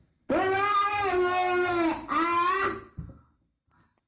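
A high voice singing two long held notes, the first about a second and a half long with a slight waver in pitch, the second shorter and ending about three seconds in.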